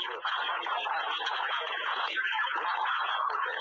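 A recorded conversation played back: voices that are unclear and hard to make out, sounding thin, with the treble cut off.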